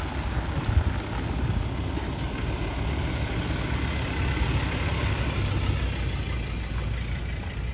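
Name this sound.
car engine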